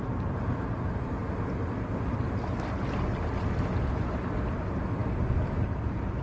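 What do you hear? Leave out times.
Steady low rumble of a Murasame-class destroyer's gas-turbine propulsion carrying across the water as the warship passes.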